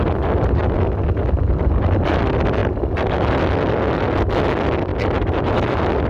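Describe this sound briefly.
Road and wind noise from a moving vehicle: a low rumble with wind buffeting the microphone.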